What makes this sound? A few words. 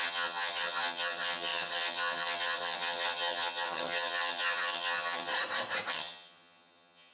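file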